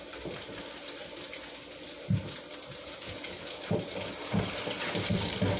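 Hot oil sizzling steadily in an electric deep fryer with battered corn and potatoes just dropped in. A sharp knock comes about two seconds in, and a run of light metal knocks near the end as the fryer basket is handled.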